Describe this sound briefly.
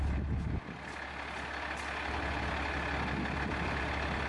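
Caterpillar C7 diesel engine of a 2006 Chevy C7500 water truck idling, with a steady low hum.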